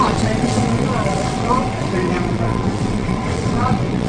WLD, Bologna, Plenty Market, Via Monte Grappa
Bologna, Italy, 18 July 2010